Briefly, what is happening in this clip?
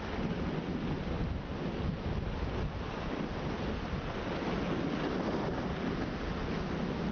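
Strong wind gusting against the microphone, a loud steady rumble over the rush of ocean surf.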